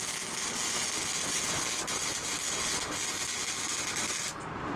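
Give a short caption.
Electric arc welder welding a section of exhaust pipe.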